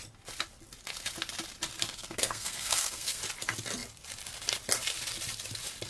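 Plastic packaging wrap crinkling and rustling in irregular bursts as it is pulled off by hand.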